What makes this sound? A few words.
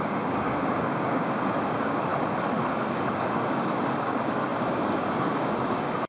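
river rapids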